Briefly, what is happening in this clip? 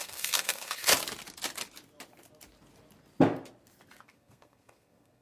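Trading-card pack wrapper being crinkled and torn open.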